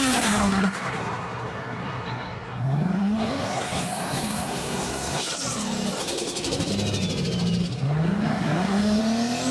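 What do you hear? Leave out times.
Turbocharged 2JZ six-cylinder engine of a Lexus SC300 drag car in several cut-together runs.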